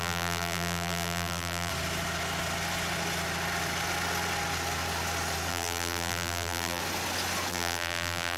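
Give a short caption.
Diesel engine of heavy earthmoving machinery running steadily as a low drone that rises and falls slightly with the load.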